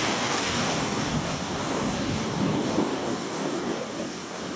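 Small waves breaking and washing up a sandy beach, a steady rushing surf that swells and eases, with a brief click just after the start.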